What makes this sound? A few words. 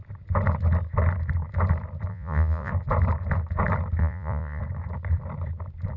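footsteps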